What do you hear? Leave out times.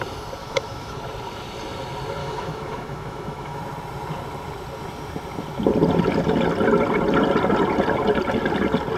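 Scuba diver's breathing through a regulator underwater.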